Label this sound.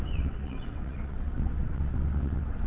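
road traffic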